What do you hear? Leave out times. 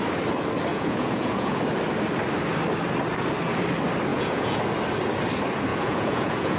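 Metre-gauge train hauled by an ALCO YDM 4 diesel locomotive rolling along the track, a steady rumble of wheels and wagons on the rails.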